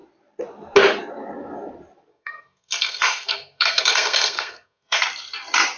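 A sharp metal knock with a short ring as the aluminium scooter-engine crankcase halves are set together, then a loose roller chain rattling and clinking in several bursts as it is drawn through the case.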